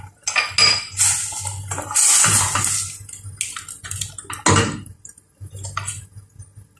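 A spatula stirring chicken in coconut milk in a stainless steel pot, knocking and scraping against the pot: a sharp clink at the start, scraping for a couple of seconds, and another knock about four and a half seconds in.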